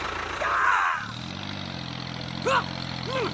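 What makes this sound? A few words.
engine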